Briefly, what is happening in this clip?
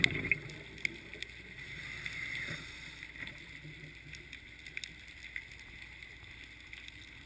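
Scuba diver breathing through a regulator, heard underwater.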